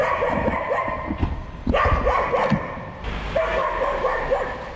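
A dog whining and yipping in several stretches while it plays at a cat.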